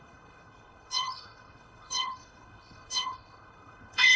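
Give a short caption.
Cat meowing.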